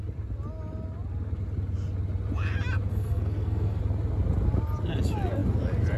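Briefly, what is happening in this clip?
A farm vehicle's engine running with a steady low drone while it drives across a paddock.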